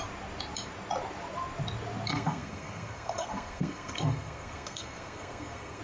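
Computer mouse button clicks, a dozen or so at irregular intervals, as points of a curve are placed in the drawing program. A few faint low thuds come in the middle.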